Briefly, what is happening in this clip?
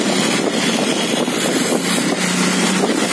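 Steady traffic noise of motorbikes and cars crawling through a jammed street, with a continuous engine hum underneath.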